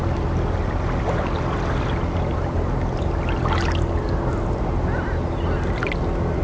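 Seashore ambience: a steady low hum under an even wash of water noise, with a few brief high sounds about halfway through and again a little later.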